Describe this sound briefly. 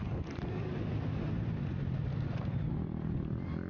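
Onboard sound of dirt bikes riding a motocross track, ridden on a Stark Varg electric motocross bike behind another bike: a steady rush of wind and track noise, with a motor note that rises and falls with the throttle and a few sharp knocks.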